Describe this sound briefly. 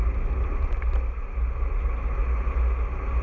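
Steady wind rumble on the action camera's microphone, with tyre and frame noise from a mountain bike being ridden.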